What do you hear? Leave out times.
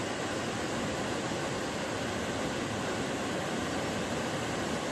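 Muddy river rapids rushing over rocks and boulders below the bridge, a loud, steady roar of water.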